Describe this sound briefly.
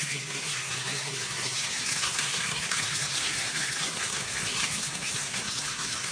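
Bathtub faucet running, a steady stream of water filling the tub and splashing onto foamy detergent suds.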